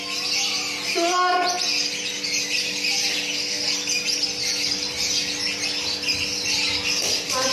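Birds chirping continuously in the background over a steady low hum, with a short voice-like call about a second in and a weaker one near the end.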